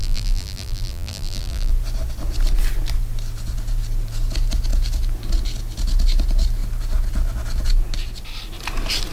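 Tim Holtz watercolor pencil scratching quietly in short, irregular strokes over the raised areas of an embossed watercolor-paper panel.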